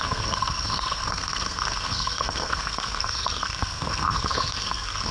Vyžuonos, Lithuania, lake Lydekis underwater
Hydrophone. Some distant species.